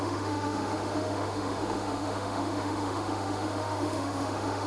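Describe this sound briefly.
Bench drill press running with a steady motor hum while its fine bit drills small side-marker dot holes into the edge of a guitar neck, at the seam of the ebony fretboard and maple neck.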